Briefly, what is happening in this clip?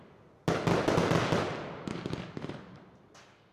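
Professional aerial firework shells bursting in quick succession.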